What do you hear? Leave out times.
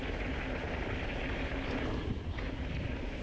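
Steady wind noise rushing over the microphone with a low rumble from a mountain bike rolling along a trail, beginning just after a very brief cut-out.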